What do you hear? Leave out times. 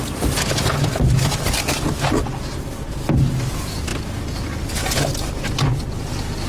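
Handling noises inside a car as two people search for a receipt: scattered sharp clicks and knocks with some rustling.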